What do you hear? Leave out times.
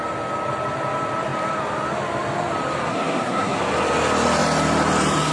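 Car passing on the toll road below.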